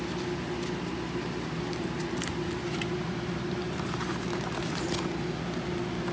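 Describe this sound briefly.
Light handling of a paper instruction booklet: a few soft clicks and rustles of pages and fingers over a steady low hum in the room.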